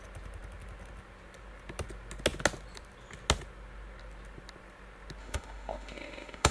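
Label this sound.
computer keyboard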